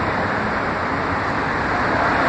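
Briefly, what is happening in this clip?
Steady machinery running noise with a low hum.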